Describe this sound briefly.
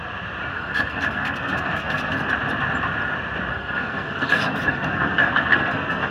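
The Isuzu diesel engine of a 2007 Hitachi ZX270LC-2 excavator running steadily.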